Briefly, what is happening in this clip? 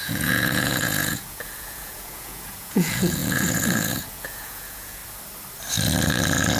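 A sleeping man snoring.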